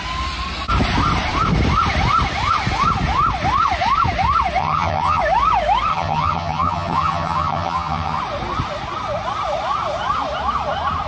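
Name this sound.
siren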